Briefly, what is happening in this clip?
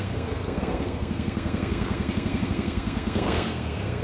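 Honda ATC 350X three-wheeler's single-cylinder four-stroke engine running warm on a freshly installed reconditioned Keihin carburetor, restarted without choke. It runs steadily.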